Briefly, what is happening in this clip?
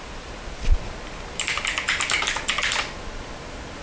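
Typing on a computer keyboard: scattered single keystrokes.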